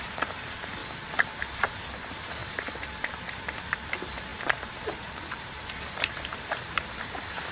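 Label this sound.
chirping animal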